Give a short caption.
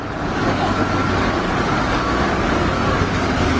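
Heavily loaded Mitsubishi Fuso dump truck's diesel engine labouring steadily under load as the truck crawls through deep mud.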